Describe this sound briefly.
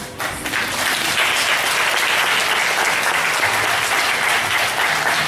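Church congregation applauding steadily.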